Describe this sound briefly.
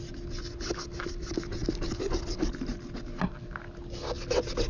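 Knife filleting a small finetooth shark: the blade scraping and rasping as it works along the fish, with a few sharp knocks in between.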